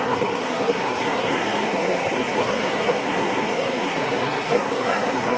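Vacuum cleaner running steadily with a constant tone over its rushing air, its hose nozzle being drawn through a dog's thick coat to suck out the shedding undercoat.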